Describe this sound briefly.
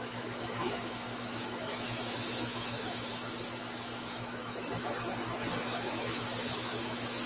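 Airbrush hissing in bursts as air and paint are sprayed.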